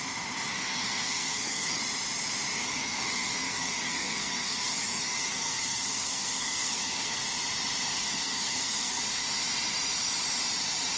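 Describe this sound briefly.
The turboprop engine and propeller of a Cessna 208 Caravan amphibian floatplane running as it moves on the water.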